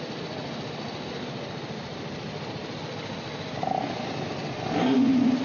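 TVS Apache RR 310's single-cylinder engine running steadily at idle, then revved briefly twice near the end, the second rev the louder.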